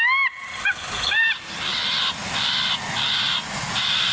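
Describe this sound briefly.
Bird-scaring sounds broadcast from an airport wildlife-control vehicle's roof loudspeakers to drive birds off the runway.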